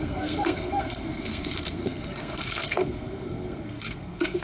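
Wrapped chocolate bars being handled and set down on a pile: crinkling foil and plastic wrappers with several sharp taps, the loudest about half a second and three seconds in.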